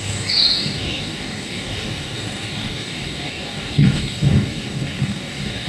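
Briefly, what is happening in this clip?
Small birds chirping a few short, high calls over a steady background rumble.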